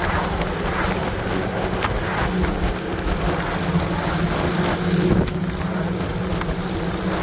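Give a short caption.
Wind rushing and buffeting over the microphone of a moving motorcycle, over the bike's engine running with a steady drone at a constant cruising speed.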